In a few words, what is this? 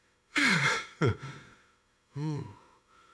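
sigh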